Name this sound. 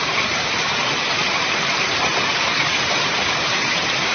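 hailstorm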